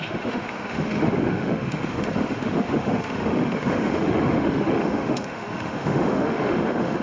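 Wind blowing on the microphone: a loud rushing noise that rises and falls in gusts.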